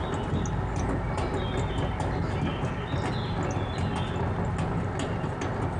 Soundscapes > Urban
Subject : Date : 2025 05/May 19 around 13h Location : Albi 81000 Tarn Occitanie France Weather : Hardware : Zoom H2n on a "gooseneck/clamp" combo for action cams. Processing : Trim and normalised.